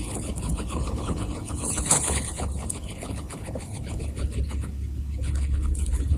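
Guinea pig chewing fresh grass: faint, rapid crunching and nibbling clicks.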